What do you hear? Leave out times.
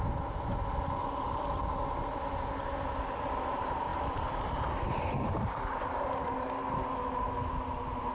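RadRover electric bike's rear hub motor running with a steady whine under way.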